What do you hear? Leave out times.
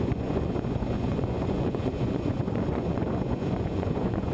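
Steady rushing wind noise from airflow over the onboard camera's microphone on a Bixler electric RC plane in flight, with a faint steady high whine in the background.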